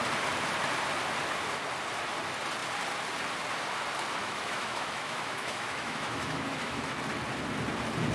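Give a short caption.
Steady rain drumming on a corrugated metal roof, a dense even patter.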